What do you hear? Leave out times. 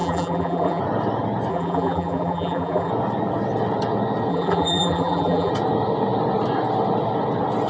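Steady running noise of an ICE high-speed train heard from inside the passenger car as it travels at speed, an even rumble of wheels on rails.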